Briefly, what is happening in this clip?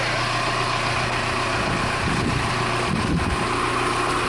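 Steady engine hum and cabin noise heard from inside a pickup's cab, with faint voices underneath.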